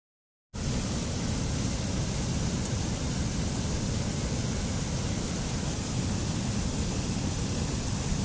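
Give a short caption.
Steady rush of a rocky mountain stream cascading over small falls.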